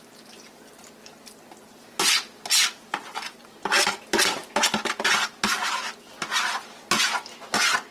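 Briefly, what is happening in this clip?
Metal spoon scraping and knocking against a bowl as thick, creamy pot pie filling is scraped out into a glass baking dish.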